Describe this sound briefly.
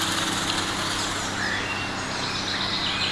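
Small songbirds chirping and calling in short, scattered phrases over steady outdoor background noise.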